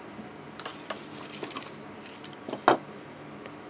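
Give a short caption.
Handling noise from a painting board being picked up off a chair: a string of short knocks, taps and clicks.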